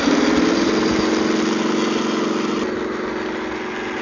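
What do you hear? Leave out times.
Tamiya 1/16 Leopard 2A6 RC tank running, its onboard sound unit playing a steady simulated tank engine drone.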